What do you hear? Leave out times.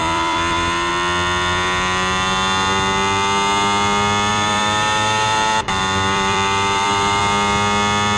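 Single-seater race car engine heard onboard, accelerating hard through the gears: the pitch climbs.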